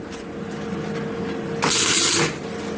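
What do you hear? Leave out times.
Semi-automatic MIG welder laying short welds on a thin steel-tube chair frame: crackling arc bursts.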